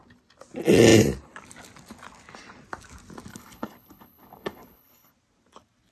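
A bluetick coonhound gives one short vocal sound about half a second in while waiting for a piece of bagel, followed by faint wet clicks from his mouth.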